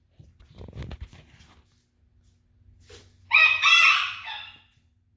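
A chicken calls once, loudly, about three and a half seconds in: a short note, then a longer pitched note, about a second and a half in all.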